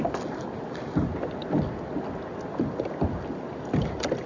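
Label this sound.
water lapping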